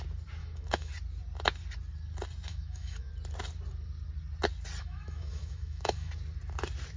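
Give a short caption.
Kitchen knife slicing green chillies on a wooden cutting board.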